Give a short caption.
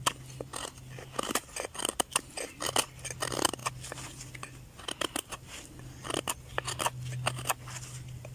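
Knife blade shaving thin curls off a stick of resin-soaked fatwood.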